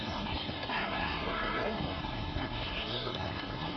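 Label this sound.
vehicle horn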